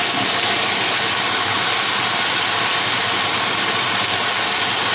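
Steady, even sizzle of boiled beef pieces frying in oil in a cooking pot.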